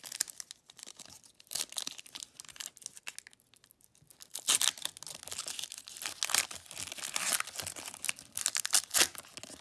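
Foil trading-card pack wrapper being crinkled and torn open by hand, with irregular crackling that grows busier and louder about halfway through as the foil is ripped apart.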